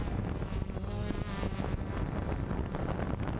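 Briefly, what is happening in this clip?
DJI Phantom quadcopter's electric motors and propellers running in flight, a steady buzz picked up by the camera mounted on the drone itself.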